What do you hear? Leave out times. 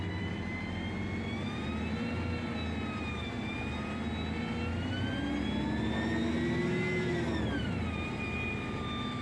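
City bus engine and drivetrain.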